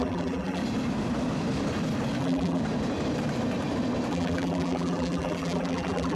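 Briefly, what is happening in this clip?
Freight cars of a mixed freight train rolling past close by: the steady, loud noise of steel wheels running on the rails.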